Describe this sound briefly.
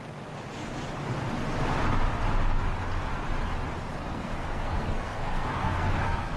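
Wind gusting, rising and falling in two long swells.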